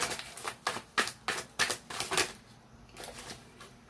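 A tarot deck being shuffled by hand: a quick run of crisp card clicks and snaps that stops about two and a half seconds in.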